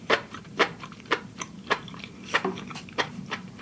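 A person chewing a mouthful of food with the mouth closed, close to the microphone: wet mouth clicks at an even pace of about two a second.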